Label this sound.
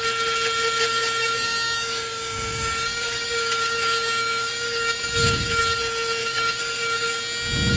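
electric motor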